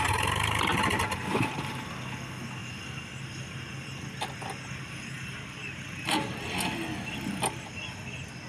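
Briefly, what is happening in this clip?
HMT tractor's diesel engine revved hard under load as the tractor, bogged in deep mud, tries to drive out.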